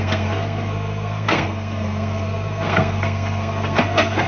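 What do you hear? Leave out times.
Sumitomo S160 crawler excavator's diesel engine running under load, with a steady higher whine over the engine note.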